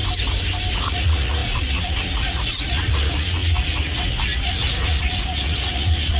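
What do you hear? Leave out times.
A rabbit biting and chewing a raw cucumber: a string of crisp crunching clicks over a low rumble, with a few short high animal calls in the background.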